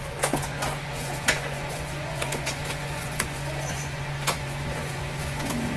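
Plastic wrapping on a taped parcel being handled and then cut with scissors: faint crinkling and scratching with a few sharp clicks, over a steady low hum.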